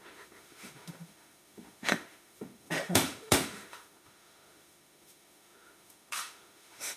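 A person struggling to pull free of tape bound round the wrists, with several short, sharp puffs of breath and rustling; the loudest two come close together a little past two and a half seconds in.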